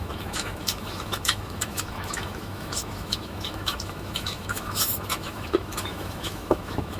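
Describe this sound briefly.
Close-miked mukbang eating sounds of two people chewing fried chicken: irregular wet mouth clicks and lip smacks, a few louder ones, over a faint low hum.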